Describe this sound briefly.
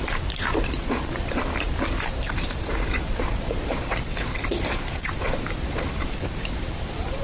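Close-miked biting into boiled corn on the cob and chewing it, with many small crisp clicks and crunches of the kernels.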